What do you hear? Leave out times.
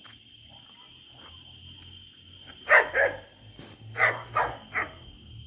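Dog barking in bursts.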